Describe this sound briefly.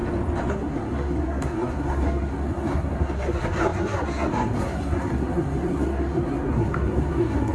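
A train running at a steady speed: a continuous rumble with a steady hum over it.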